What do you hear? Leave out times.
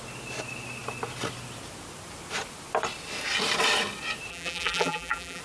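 Light knocks and clatter of a steel handsaw being set down and shifted against a wooden saw horse and its pegs.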